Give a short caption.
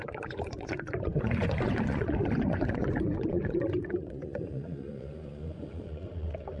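Underwater scuba breathing.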